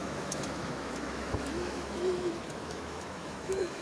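City street traffic noise: a steady low rumble of cars passing on a busy road, with a few short, low, steady-pitched notes about two seconds in and again near the end.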